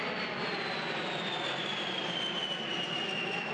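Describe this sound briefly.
Boeing B-52H Stratofortress's eight TF33 turbofan engines in a flyby: a loud, steady jet rush with a high whine that slides down in pitch as the bomber passes overhead and draws away.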